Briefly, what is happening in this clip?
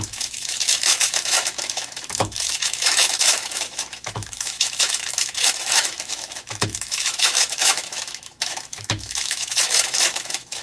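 Foil trading-card pack wrappers crinkling and tearing as packs are ripped open one after another.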